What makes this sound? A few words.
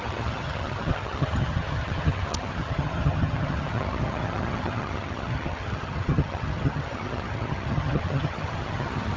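wind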